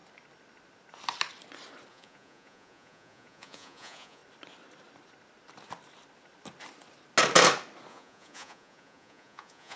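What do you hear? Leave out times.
Adhesive tape pulled from a roll and pressed onto card stock: quiet paper rustling with a few short sharp rips and scrapes.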